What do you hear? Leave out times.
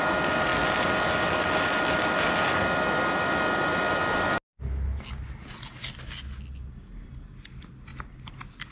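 Minleaf ZX7-250 IGBT inverter stick welder switched on and idling: its cooling fan runs with a steady high electrical whine, swelling into louder hissing a few times.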